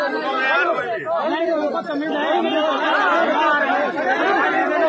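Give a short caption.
Several people talking over one another at once: continuous overlapping chatter with no clear single voice.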